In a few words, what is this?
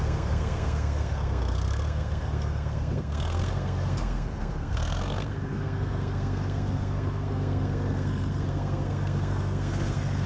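tractor engine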